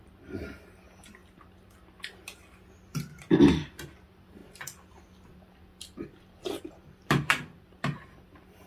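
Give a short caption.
Mukbang eating sounds: chewing and slurping from spoons of soup and rice, with metal spoons and a fork clicking against ceramic bowls in scattered sharp taps and a few louder bursts.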